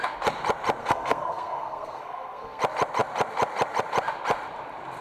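Airsoft electric rifle firing two strings of rapid shots, about six a second, the second string starting about two and a half seconds in, over a steady background hum.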